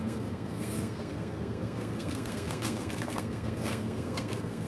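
Rustling and crinkling of clothes and packaging as a hand rummages in a backpack and pulls items out, a run of short irregular crackles over a low steady room hum.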